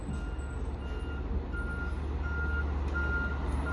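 Backup alarm of a 2018 Pierce Arrow XT fire engine beeping steadily, about two beeps a second, as the truck reverses. Its engine runs underneath with a low rumble, growing slowly louder as it comes closer.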